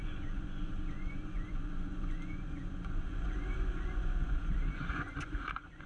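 A fire engine tanker's diesel engine drones inside the cab on the road, with a faint siren sweeping up in pitch about every two-thirds of a second. From about five seconds in, knocks and rattles sound in the cab and the engine sound drops.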